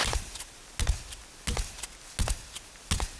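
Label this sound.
paper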